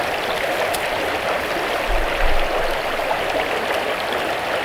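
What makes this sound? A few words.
river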